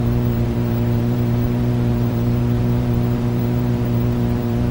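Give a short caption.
Steady electrical hum with hiss: several steady tones stacked together, strongest low down.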